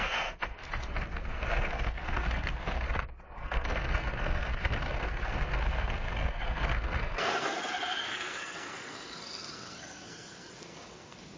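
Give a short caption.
Onboard sound from a camera riding on a Traxxas RC truck as it drives over rough grass and dirt.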